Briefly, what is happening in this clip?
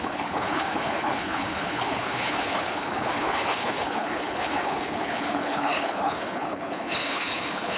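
Docklands Light Railway B2007 Stock train running, heard from inside the car, with a steady rumble of wheels on rail and a whine that slowly falls in pitch.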